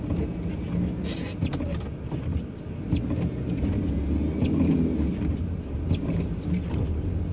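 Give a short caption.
Delivery van engine running at low speed, heard from inside the cab as it drives slowly through snow, with scattered short clicks over a steady low rumble.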